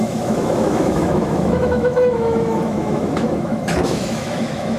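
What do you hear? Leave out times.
Kumamoto Electric Railway 5000 series electric railcar running along the line, heard from inside its driver's cab: a steady rumble of motors and wheels on the rails, with a few sharp clicks of the wheels over rail joints and brief whining tones.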